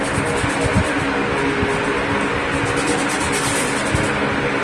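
Steady background hiss with a faint low hum, and a few soft knocks.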